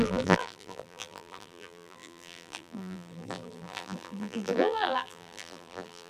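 A small child's voice babbling and whining in high, gliding tones, without clear words, with light clicks and taps throughout. A brief louder burst of sound comes right at the start.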